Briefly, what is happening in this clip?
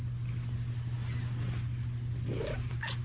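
Bengal cat purring steadily, close to the microphone.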